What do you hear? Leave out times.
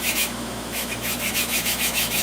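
2H graphite pencil drawn in quick, light strokes across sketchbook paper.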